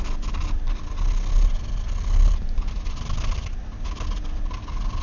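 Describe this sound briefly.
Graphite pencil scratching on drawing paper in quick, repeated short strokes as fur is sketched, with a low rumble underneath.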